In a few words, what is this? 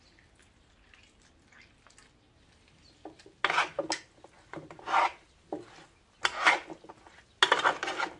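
spoon stirring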